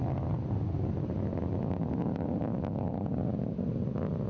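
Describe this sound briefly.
Distant roar of a Delta II rocket's main engine and solid rocket boosters during ascent: a deep, steady rumble with scattered crackles.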